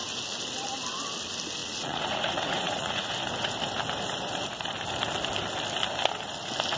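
Outdoor fire burning through dry grass and weeds and a wooden fence: a steady hissing rush, with denser crackling from about one and a half seconds in.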